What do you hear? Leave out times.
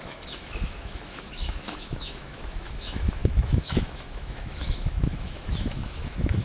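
Boots striking pavement at a steady walking pace, picked up by a camera carried by one of the walkers, over a steady low hum.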